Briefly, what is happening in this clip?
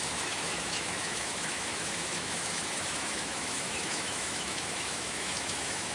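Heavy rain pouring steadily onto a flooded yard, the drops splashing into shallow standing water.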